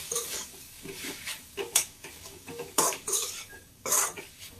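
A metal utensil scraping and clinking against a metal kadhai as leafy greens and chopped tomatoes are stirred, with a few louder scrapes about a second apart over a faint sizzle.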